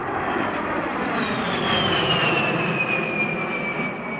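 A-10 Thunderbolt II's twin TF34 turbofan engines passing overhead: a broad jet rush with a high whine that falls steadily in pitch as the aircraft goes by, loudest about halfway through.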